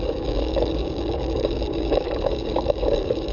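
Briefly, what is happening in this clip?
Road bicycle riding on tarmac, heard through a handlebar-mounted camera: a steady noise of tyre and road vibration carried through the mount, with light rattling.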